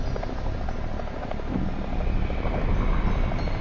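A low, steady rumbling ambient drone, with faint thin high tones above it, of the kind laid under a horror story's opening.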